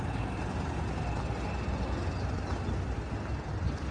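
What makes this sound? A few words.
vehicle engine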